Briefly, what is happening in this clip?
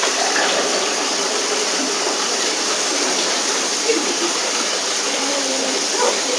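Water running steadily into a bath.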